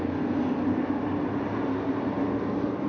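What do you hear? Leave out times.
Race truck engines running laps, their pitch rising and falling slowly as the trucks go around.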